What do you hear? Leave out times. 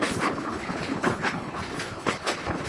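Bangladesh Railway passenger train running at speed, heard from a carriage window.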